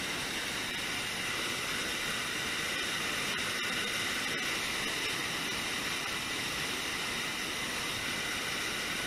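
Waterfall pouring into a churning plunge pool, a steady even rush of white water with no let-up.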